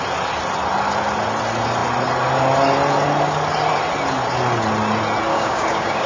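Distant engine hum, likely a passing motor vehicle, slowly shifting in pitch over a steady outdoor background.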